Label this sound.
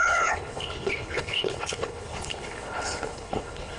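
rooster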